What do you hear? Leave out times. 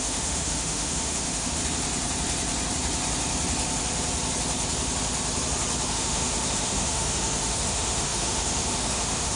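Sawmill machinery running steadily with no cut being made, an engine idling with an even low throb.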